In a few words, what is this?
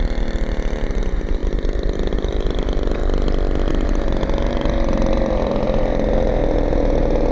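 model airplane engine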